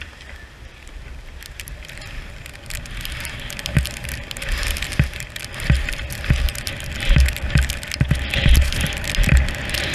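Skis sliding and turning through snow, a hiss that builds after a quiet start, with irregular sharp knocks and clatters in the second half. Wind rumbles on the helmet camera's microphone as speed picks up.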